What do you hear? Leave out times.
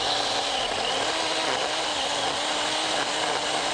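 Small 6-inch chainsaw running at speed and cutting wood.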